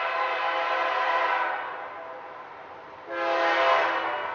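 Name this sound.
train horn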